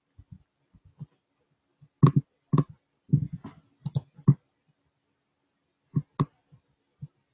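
Computer keyboard keys and mouse clicking in short, irregular taps, bunched about two to four and a half seconds in, with two more a little after six seconds.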